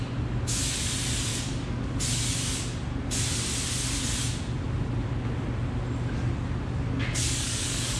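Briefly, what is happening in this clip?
Gravity-feed paint spray gun spraying epoxy primer.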